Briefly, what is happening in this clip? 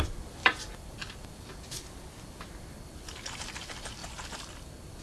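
Gloved hands handling small objects on a desk mat.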